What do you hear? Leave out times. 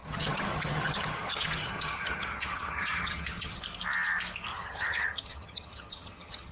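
Children eating gulab jamun: chewing and slurping the syrup from steel cups, with many small clicks.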